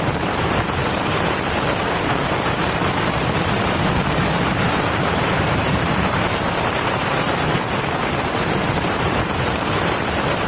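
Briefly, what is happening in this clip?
Heavy rain with muddy runoff water rushing down a rocky slope: a loud, steady, dense rushing noise.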